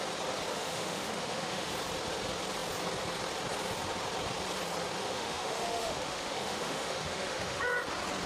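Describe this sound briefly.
CNC lathe face-grooving a spinning workpiece under flood coolant: a steady hiss of coolant spray and cutting over the machine's running hum.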